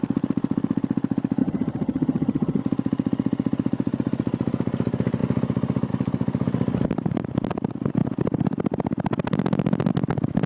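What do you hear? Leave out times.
KTM 350 SX-F four-stroke single-cylinder motocross engine firing up on its first start and settling into a steady idle.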